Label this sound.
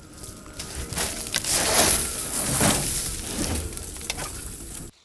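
tyres on leaves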